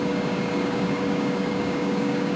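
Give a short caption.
MD 530F light attack helicopter in flight with its weapons firing.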